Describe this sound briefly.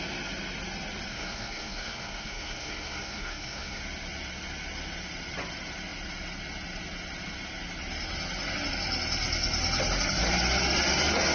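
HIFOUNE C Series gasoline forklift engine running, speeding up and dropping back to idle in turn. In its busier middle stretch.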